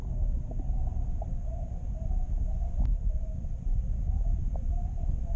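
Steady low underwater rumble inside an aquarium, picked up by a submerged camera, with a faint wavering hum above it and a few light clicks.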